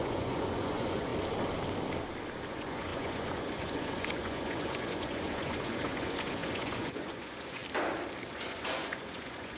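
Water boiling in a lidded cooking pot on a stove, a steady bubbling, with two brief louder swells about seven and a half and eight and a half seconds in.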